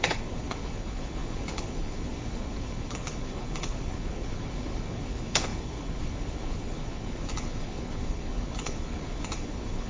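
Scattered keystrokes on a computer keyboard, about nine short clicks spread irregularly, the loudest about five and a half seconds in, over a steady low background hum.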